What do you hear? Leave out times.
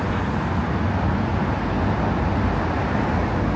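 City street traffic: cars and buses running past on the road in a steady wash of noise.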